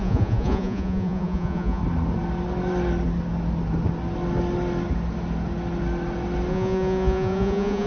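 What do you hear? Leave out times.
2016 McLaren 675LT Spider's twin-turbo V8 pulling hard on a track lap, its note climbing through the revs and breaking at gear changes.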